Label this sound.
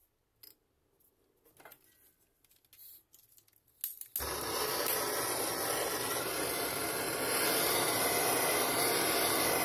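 gas torch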